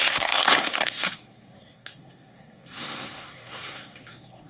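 Foil wrapper of an Upper Deck SP Authentic hockey card pack crinkling as it is torn open by hand, for about two seconds. After that come fainter rustles as the cards are handled.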